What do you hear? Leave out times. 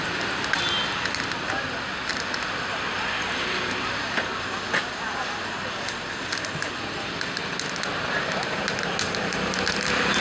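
Outdoor street ambience: a steady hum of passing traffic with the occasional toot of a horn, people's voices in the background, and scattered small clicks and knocks.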